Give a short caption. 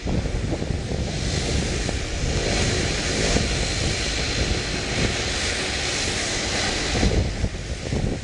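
Jet airliner engines at taxi power, a steady high whine over a broad rumble.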